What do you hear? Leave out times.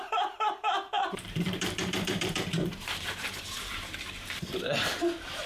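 A man laughing in a run of short, quick bursts.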